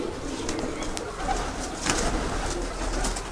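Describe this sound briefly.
Domestic pigeons cooing, a low murmuring coo coming and going, with a few light clicks.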